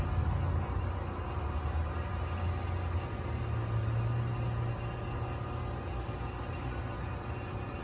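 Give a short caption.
Road traffic going by.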